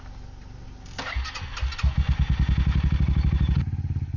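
Small motorcycle engine starting about a second in, then running with a fast, even beat of firing pulses; near the end the sound changes abruptly as the bike pulls away.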